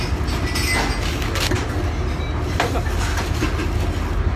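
Steady low rumble of a commercial galley's machinery and ventilation, with scattered clatters and rustles close by.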